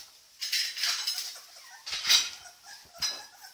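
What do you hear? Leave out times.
20-day-old puppies squeaking and whining in repeated short, high-pitched calls.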